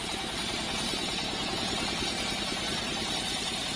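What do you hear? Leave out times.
Mobile band sawmill running steadily with its engine under load while the blade cuts through a hard acacia log, a steady engine hum under an even, high saw hiss.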